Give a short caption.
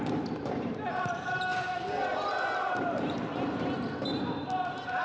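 Futsal ball being kicked and bouncing on a wooden indoor court, with players' voices calling out on the court.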